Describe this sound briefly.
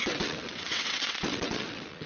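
Fireworks display: aerial shells bursting in a rapid, irregular series of sharp bangs, some in quick clusters, with a hissing crackle between them.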